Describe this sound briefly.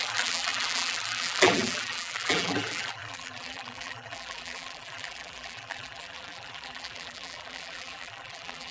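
Chicken strips and bell peppers sizzling in a nonstick wok as they are stir-fried, turned with a wooden spatula that knocks softly against the pan.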